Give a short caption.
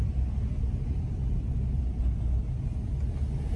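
Car engine and tyre rumble heard from inside the cabin while driving, a steady low drone.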